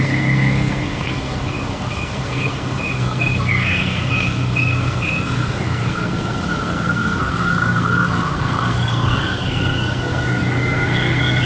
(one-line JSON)
{"title": "水上巷, TaoMi Li, Puli Township - Bird sounds", "date": "2016-03-26 06:55:00", "description": "Bird sounds\nZoom H2n MS+XY", "latitude": "23.94", "longitude": "120.92", "altitude": "525", "timezone": "Asia/Taipei"}